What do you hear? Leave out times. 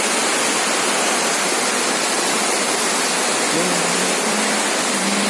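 Muddy floodwater pouring over a washed-out concrete road bridge in a loud, steady rush.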